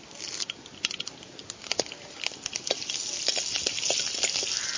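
Tempering spices in hot oil: mustard seeds popping with sharp crackles, then a stronger sizzle from about three seconds in as fresh curry leaves go into the oil and are stirred with a steel spoon.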